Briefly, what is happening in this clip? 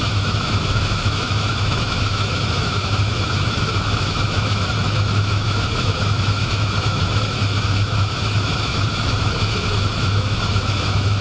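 Car driving at highway speed: steady tyre and road noise with a constant low hum, heard from inside the car.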